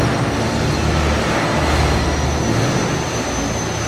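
Radio-controlled helicopter flying 3D aerobatics: a steady whir of rotor blades and motor against constant hall background noise.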